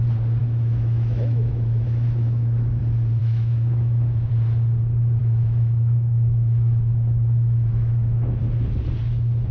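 Pontoon boat's outboard motor running steadily, a constant low hum, with wind buffeting the microphone and water rushing past the hull.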